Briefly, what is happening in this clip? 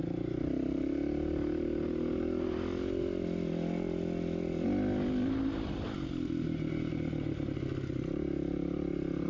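Kawasaki KLX250 dual-sport's single-cylinder four-stroke engine running under way. Its pitch rises and falls again and again as the rider accelerates and eases off through the gears.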